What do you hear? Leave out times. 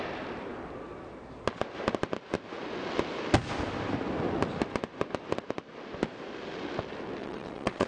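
Aerial fireworks display going off in quick succession.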